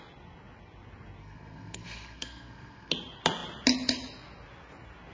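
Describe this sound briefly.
A metal teaspoon clinking and tapping against porcelain cappuccino cups as foam is spooned out. A few separate clicks.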